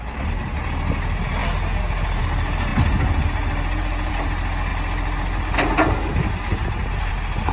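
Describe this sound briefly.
Dennis side-loader garbage truck's diesel engine running while its automated arm lifts and empties a wheelie bin.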